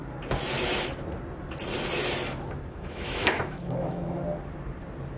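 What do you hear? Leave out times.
Vertical window blinds being drawn open.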